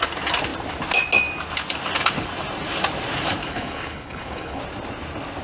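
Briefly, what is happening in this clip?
Tableware clinking.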